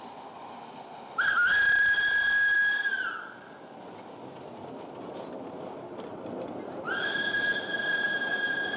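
Whistle of a B12-class steam tram locomotive blown twice, in two long blasts at one steady pitch that drops slightly as each blast ends. The first lasts about two seconds; the second starts about seven seconds in and runs on. The locomotive runs along street track underneath.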